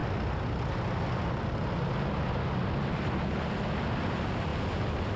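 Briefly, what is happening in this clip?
Go-kart engine running continuously as the kart is driven around the track, heard from the driver's seat, its pitch wavering as the throttle changes through the corners.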